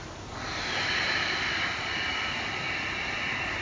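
A woman's faint breathing while holding a yoga pose: one long, soft breath starting about half a second in and lasting a couple of seconds.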